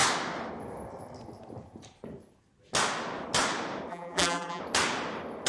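Smith & Wesson M&P Pro C.O.R.E. pistol firing, each shot ringing out with a reverberant tail in an indoor range hall. Two quick shots come at the start, then a pause of about two and a half seconds, then five shots a little over half a second apart.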